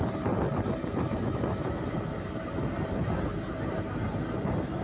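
Steady engine and water noise from a passenger boat under way, a continuous low noise with no distinct events.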